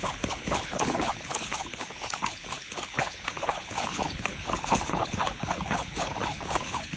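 A cat sucking milk from a small feeding bottle held in its paws: a steady run of quick suckling clicks, several a second.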